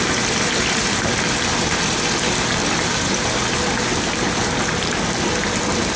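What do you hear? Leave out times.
Thinly sliced red onions deep-frying in hot vegetable oil in a pan: steady sizzling with fine crackles.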